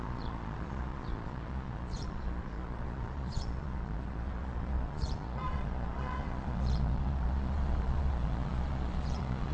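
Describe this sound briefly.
City street traffic.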